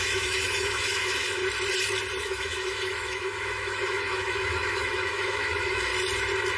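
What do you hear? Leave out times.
Clear plastic wrapping on stacked clothing sets crinkling and rustling in short crackles as the bundles are handled and tied, over a steady background hum.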